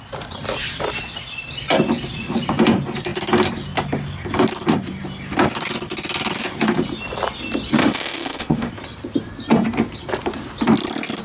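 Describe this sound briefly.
Cordless electric ratchet whirring in short bursts as fender bolts are run out.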